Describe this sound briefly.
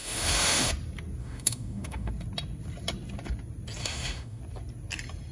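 Small metal clicks and taps from a long screwdriver working screws on a chainsaw's cylinder area.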